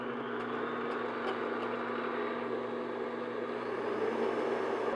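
Stand mixer motor running steadily, its wire whisk beating heated egg whites and sugar in a stainless steel bowl as they whip into a Swiss meringue.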